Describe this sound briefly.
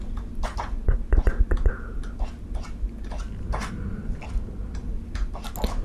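Pages of a paperback comic-book collection being riffled quickly by hand.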